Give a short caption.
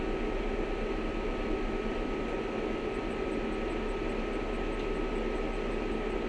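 Interior hum of an Ikarus 412 trolleybus standing still: a steady hiss and drone from its onboard fans and electrical equipment.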